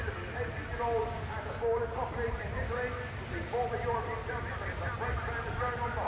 Unnamed Road, Derby, UK - British Motorcycle Grand Prix 2004 ... 125 race ...
British Motorcycle Grand Prix 2004 ... 125 race ... part one ... one point stereo mic to minidisk ...
25 July 2004